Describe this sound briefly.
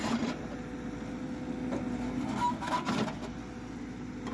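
Hidromek backhoe loader's diesel engine running steadily while the machine works, with frequent short knocks and clanks.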